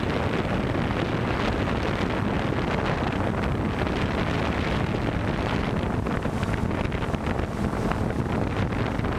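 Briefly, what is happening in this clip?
DJI Phantom quadcopter's motors and propellers running, heard through its onboard camera's microphone as a loud, steady whir mixed with wind noise on the mic.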